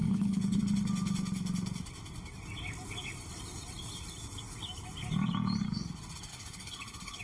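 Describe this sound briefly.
Lion calling.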